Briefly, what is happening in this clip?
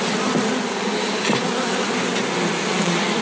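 A swarm of honeybees, just shaken from a package into a top bar hive, buzzing steadily as many fly about. Several sharp clicks break in.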